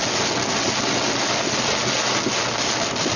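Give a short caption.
Heavy, wind-driven rain pelting a moving car's windshield and body, heard from inside the cabin as a loud, steady, dense hiss.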